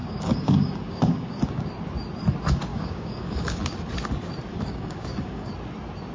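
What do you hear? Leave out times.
Cardboard shipping box being handled and pried open by hand.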